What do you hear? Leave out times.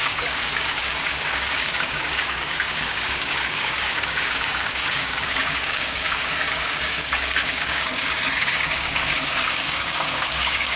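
Heavy rain pouring steadily onto shallow water and tiles, a dense, even hiss of splashing drops.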